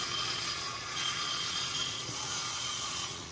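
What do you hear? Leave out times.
Table saw running and cutting into a wooden panel fed across the blade by hand, a steady sawing noise with a faint high whine coming and going.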